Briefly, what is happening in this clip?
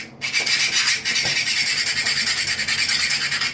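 The edge of a white tile being hand-filed on a grey abrasive block, a continuous gritty rasp as the edge is rounded over.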